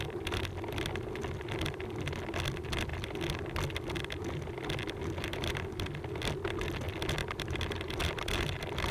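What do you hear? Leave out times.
Steady motor vehicle engine running at low speed, with rumble and wind buffeting on the microphone, from the vehicle carrying the camera along a rough gravel road.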